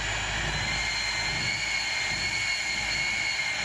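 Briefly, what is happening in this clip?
Jet engine of the Motz jet semi truck running with a steady high whine.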